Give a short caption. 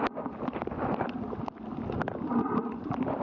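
Underwater recording through a camera housing.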